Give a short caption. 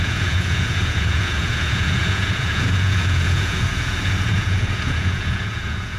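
Motorcycle engine running while the bike is ridden slowly along a gravel track.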